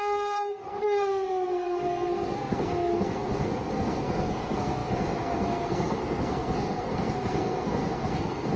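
Vande Bharat Express electric multiple unit sounding its horn in one long steady blast. The horn's pitch drops about a second in as the front of the train passes, then fades. After that comes the steady, loud noise of the coaches running past.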